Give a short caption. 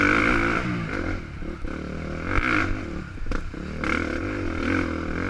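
KTM dirt bike engine revving up and down as the bike is ridden along a rough woods trail, with frequent knocks and clatter from the bike over the bumps.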